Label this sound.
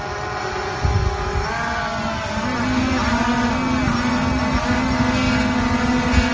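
drone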